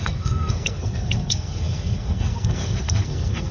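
Baby macaques squeaking in short, high-pitched squeals while wrestling, a few scattered through, the loudest about a second in, over a steady low rumble.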